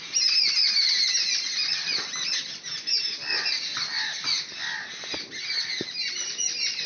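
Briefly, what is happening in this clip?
A flock of birds calling harshly and without pause, many short notes overlapping: the alarm chorus of birds mobbing a perched owl.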